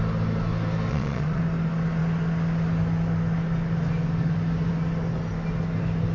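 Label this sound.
mechanical hum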